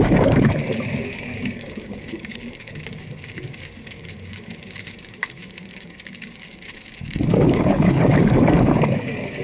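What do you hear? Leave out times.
Scuba diver's exhaled bubbles gurgling out of the regulator, heard underwater: a short burst.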